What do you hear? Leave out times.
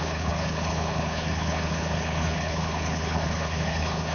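Kubota BX25 compact tractor's three-cylinder diesel engine running steadily, with no change in pitch.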